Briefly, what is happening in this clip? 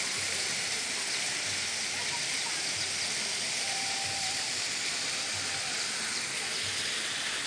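Steady rushing water, an even hiss with no breaks.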